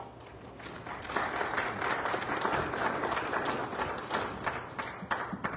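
Congregation applauding: the clapping builds about a second in, holds, and dies away just before the end.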